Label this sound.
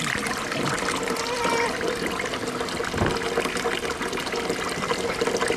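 pouring water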